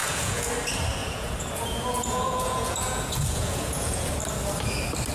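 Basketball bouncing on a hardwood court, with a few dull thuds in the second half. Short high sneaker squeaks sound over the murmur of the hall.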